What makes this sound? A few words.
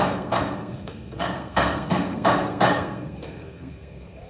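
hammer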